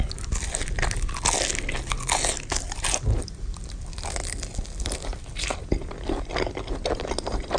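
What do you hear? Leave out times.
Loud, close crunching and chewing as a person bites into and eats crispy fried food dipped in cheese sauce.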